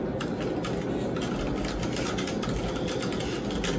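Irregular light clicks and taps of a thin stirring stick against a plastic cup of egg dye, over a faint steady room background.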